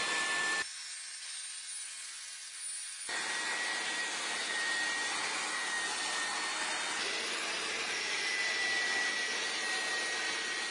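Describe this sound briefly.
Hand-held electric orbital tool running against a car's painted bodywork.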